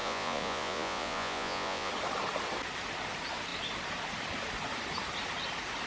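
Steady outdoor rushing hiss of natural ambience, a little quieter from about two and a half seconds in, with a few faint, short, high bird chirps in the second half.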